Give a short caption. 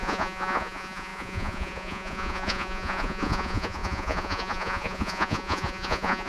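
Downhill mountain bike rolling fast over a rocky, gravelly trail: tyres crunching over loose stones, with constant clicks and rattles from the bike over the bumps.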